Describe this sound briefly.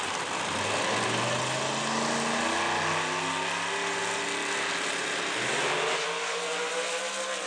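Two Top Dragster race cars' engines at full throttle, loud, with the pitch climbing in steps as the cars accelerate.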